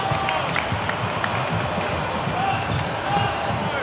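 Basketball being dribbled hard on a hardwood court, the ball's bounces coming as irregular low thuds mixed with players' running footsteps.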